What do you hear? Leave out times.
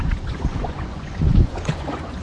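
Kayak paddling: water splashing and dripping off the paddle blades in many small scattered splashes, over a steady rumble of wind on the microphone.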